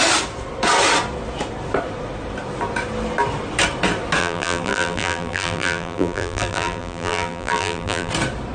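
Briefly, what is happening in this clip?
Steel trowel scraping and clinking as mortar is scooped off a metal mortar board and spread into the gap left by a removed floor tile.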